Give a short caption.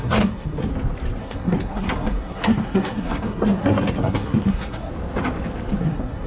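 Wind buffeting the microphone on a small fishing boat at sea, over water noise and a steady low hum.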